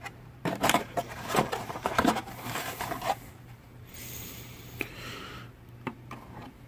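A plastic RC car interior tray being handled and pressed into the plastic body shell: a run of light clicks, rattles and scrapes, then a brief scraping hiss about four seconds in and a few single clicks.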